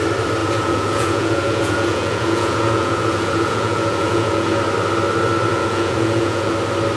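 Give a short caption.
Steady mechanical hum of refrigeration fans and compressors in a supermarket's walk-in cold room, holding several constant tones, with a few faint ticks of handling noise.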